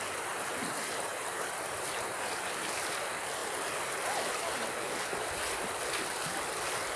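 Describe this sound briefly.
Shallow river running steadily over its bed.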